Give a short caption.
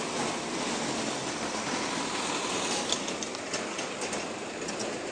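Steady city street noise with scattered short clicks and taps.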